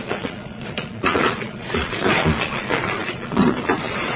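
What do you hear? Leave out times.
Cardboard shipping box being handled and opened by hand: irregular rustling and scraping of the card.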